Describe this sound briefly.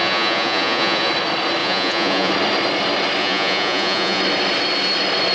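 A Boeing 747-400's four turbofan engines running with a steady high whine and lower engine tones as the jet taxis.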